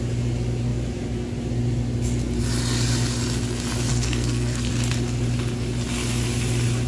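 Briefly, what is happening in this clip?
Tortilla kebab wraps sizzling on a hot ridged grill pan.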